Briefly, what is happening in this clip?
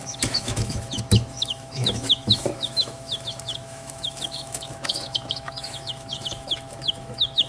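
Two-day-old chicks peeping continually.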